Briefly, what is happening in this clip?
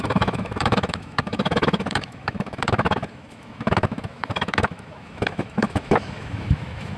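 Steel chisel shaving a wooden knife handle clamped in a bench vise.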